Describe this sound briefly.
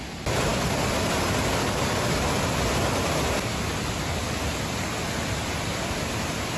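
Mountain stream rushing over rocks.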